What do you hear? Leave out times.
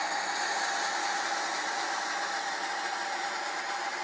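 Pressurized liquid-fuel stove burning at full flame inside a stainless steel chimney tube.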